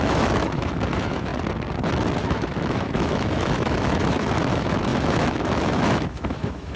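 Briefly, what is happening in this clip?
Tornado wind blasting over the microphone.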